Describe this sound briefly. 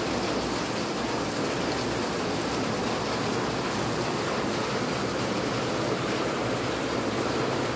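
Steady rain falling, a loud even hiss with no break.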